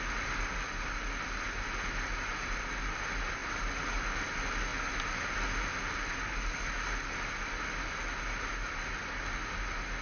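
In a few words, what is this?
motorcycle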